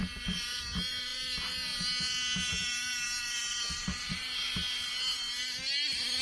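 Radio-controlled truck's electric motor and drivetrain whining as it drives through deep snow, the pitch shifting with the throttle and sweeping up sharply near the end as it speeds up, over irregular low thumps.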